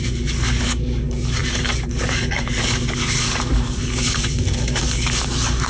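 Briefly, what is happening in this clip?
Paper pages and pockets being handled and shuffled, rustling faintly and steadily.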